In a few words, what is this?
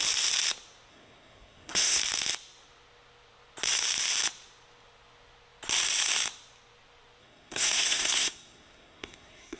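welding arc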